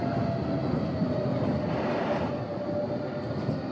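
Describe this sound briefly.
Bombardier Cobra low-floor tram passing close on curving junction track, its wheels and running gear rumbling steadily.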